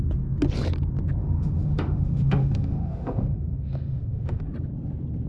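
A short spritz from a spray bottle of detailer about half a second in, then light clicks and rubbing as a towel works over the truck's body. A steady low rumble runs underneath.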